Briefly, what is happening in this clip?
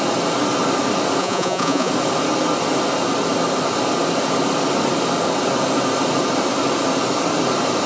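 Pink noise test signal played loud through a Truesound full-range PA speaker, high-passed at 111 Hz so there is almost nothing in the deep bass.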